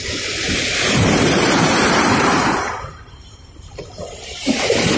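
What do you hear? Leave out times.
Black Sea surf breaking and washing up a pebble beach.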